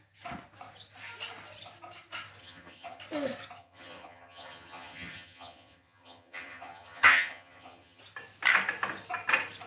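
Irregular metallic clinks and knocks of hand tools working on a motorcycle, with one sharper clank about six and a half seconds in, while small birds chirp repeatedly.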